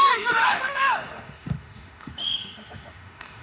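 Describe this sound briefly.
Players' voices calling out across an open playing field.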